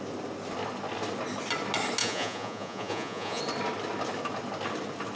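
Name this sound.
dishes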